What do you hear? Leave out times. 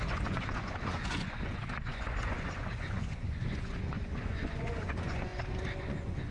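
Wind rushing over the camera microphone on a fast mountain-bike descent, with the enduro bike knocking and rattling over rough trail.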